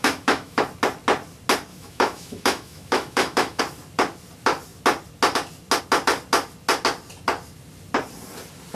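Chalk writing on a blackboard: a quick, irregular run of sharp taps and short scrapes as letters are written, about three or four a second, stopping shortly before the end.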